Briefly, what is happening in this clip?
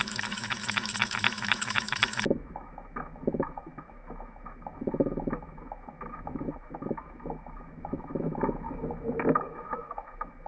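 Underwater camera sound of water rushing past the housing, mixed with clicks and rattles, in several short clips. The sound changes abruptly at each cut.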